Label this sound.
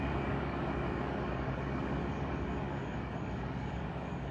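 backhoe loader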